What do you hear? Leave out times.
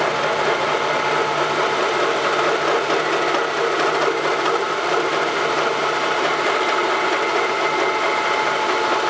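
Face mill on a Wells Index vertical milling machine taking a steady cut across the tops of two metal tool post holders, the cutter's teeth chattering through the metal as the table feeds.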